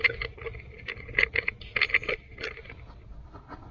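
Irregular rustling and scraping of a cable being pushed and dragged under a car seat, the handling busiest in the first two and a half seconds and thinning out after.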